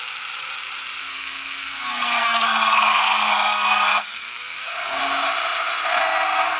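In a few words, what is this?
rotary tool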